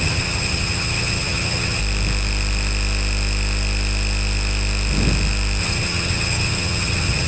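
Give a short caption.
Steady electrical hum with several high, thin whining tones, and now and then a faint short rub of a marker drawing lines on a whiteboard.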